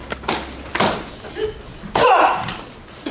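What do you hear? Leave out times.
Sharp slaps and thuds of martial-arts strikes landing on a partner during a Kenpo technique demonstration, several in quick succession.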